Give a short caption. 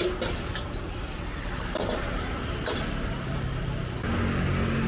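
Wok cooking over a high-output gas burner: a metal ladle clanks and scrapes against the wok as fried rice is tossed and sizzles.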